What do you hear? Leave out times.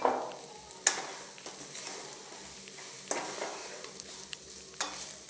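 Wooden spatula stirring grated coconut into a frying masala in a stainless steel pressure-cooker pan, with several sudden scraping strokes against the pan over a light, steady sizzle.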